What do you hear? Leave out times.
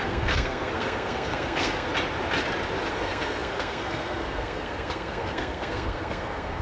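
Class 37 diesel locomotive running past on its own, with a steady mechanical noise and irregular sharp clicks from its wheels passing over rail joints and pointwork.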